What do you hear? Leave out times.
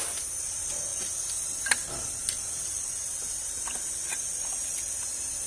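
Light clicks and knocks of a plastic water pump and thermostat housing being handled and pressed into place on an Audi 2.0 TFSI engine, over a steady high-pitched hiss.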